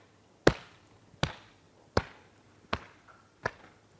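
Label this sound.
body slapping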